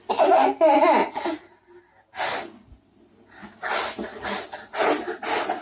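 A young boy giggling, then blowing a string of about five short, breathy puffs at a small plastic ball on a tabletop, with laughter mixed into the blowing.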